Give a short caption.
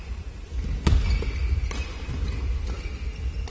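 Badminton rackets striking a shuttlecock during a doubles rally.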